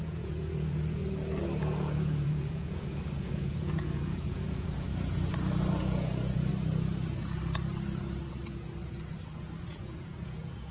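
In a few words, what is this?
engine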